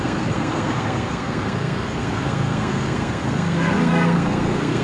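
Steady background traffic noise, with a brief pitched tone like a distant vehicle horn about three and a half seconds in.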